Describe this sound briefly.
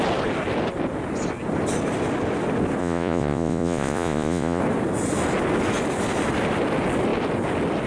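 Double-stack intermodal container train rolling past on curved track: a steady rumble and rattle of wheels and cars.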